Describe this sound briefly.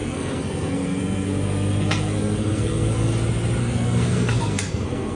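Wright StreetLite bus's diesel engine pulling through its Voith automatic gearbox.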